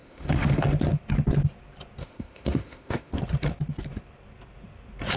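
Computer keyboard typing in short bursts of keystrokes, the densest burst about half a second in and a single keystroke near the end.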